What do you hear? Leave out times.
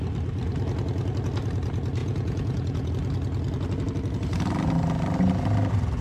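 Motorcycle engine.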